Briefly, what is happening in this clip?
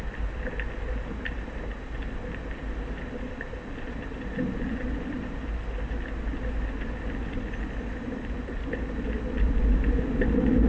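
Low underwater rumble of water moving around a speargun-mounted camera's housing, with a few faint clicks.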